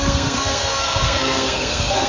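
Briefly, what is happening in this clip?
Battery-electric radio-controlled model warplane flying overhead, its motor and propeller giving a steady, fairly even drone over a low background rumble.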